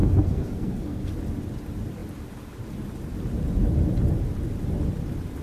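Steady rain with thunder rumbling low. The rumble swells near the start and again about three and a half seconds in.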